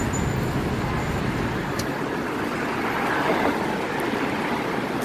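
Steady vehicle and traffic noise, an even hiss with no distinct events apart from a faint click about one and a half seconds in.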